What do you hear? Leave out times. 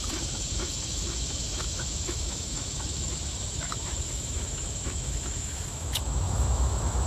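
A steady high-pitched insect drone in the woods, with scattered light clicks of a fork against a metal pan.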